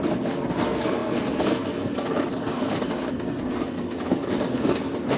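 Rapid, irregular clicking and rustling, over a steady low hum.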